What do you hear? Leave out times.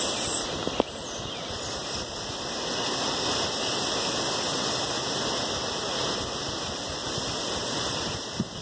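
Steady outdoor hiss, brightest high up and slowly swelling and easing.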